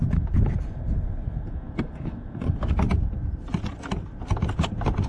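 Irregular plastic clicks and knocks of hands working the starter relay loose from a 2017 Ford Escape's under-hood fuse box, over a low rumble.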